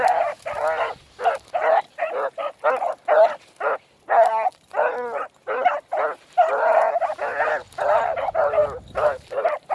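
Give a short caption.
Beagle giving tongue while working a scent line through the grass.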